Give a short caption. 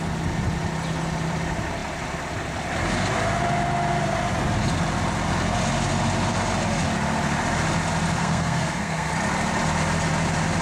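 A 15-inch gauge diesel locomotive's engine running steadily at low revs as it approaches slowly and draws up close alongside.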